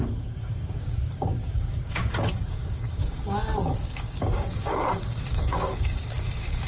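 Butter melting and sizzling in a nonstick frying pan around two scored abalone, the sizzle growing louder through the second half.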